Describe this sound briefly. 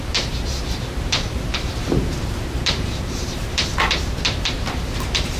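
Chalk writing on a chalkboard.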